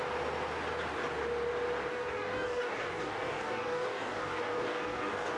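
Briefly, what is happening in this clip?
Caterpillar 374 demolition excavator running under load as it raises its boom and demolition shear.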